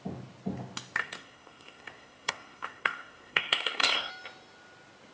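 Small sharp clicks and taps from a small bottle of sesame oil being handled and its cap opened, with a short ringing clink about three and a half seconds in.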